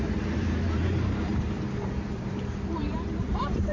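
Pickup truck's engine running as it rolls slowly along a dirt lane, heard from inside the cab as a steady low hum, with a deeper rumble through the first three seconds or so.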